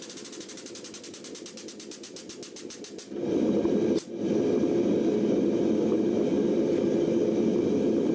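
Air-assisted hydraulic bottle jack's air pump pulsing rapidly as the press squeezes a hot knife blade, the pulses quickening. About three seconds in, a louder steady mechanical drone takes over, with one sharp click a second later, and cuts off suddenly near the end.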